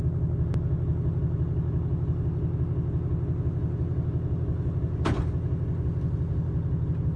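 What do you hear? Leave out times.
Volvo FH 460's 13-litre straight-six diesel engine idling steadily, heard from inside the cab, with a few light clicks.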